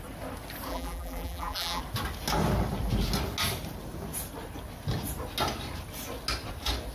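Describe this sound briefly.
Retrievers play-wrestling: scattered sharp clicks and scuffles.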